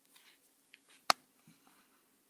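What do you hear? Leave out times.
Strokes of a Micron fine-liner pen on paper: a few short scratchy strokes.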